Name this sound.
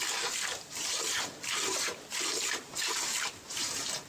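cow milking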